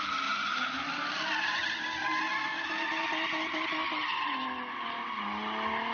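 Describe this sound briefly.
Drift car engine revving up and down, its pitch rising and falling again and again, with the tyres squealing as the car slides sideways through the corners.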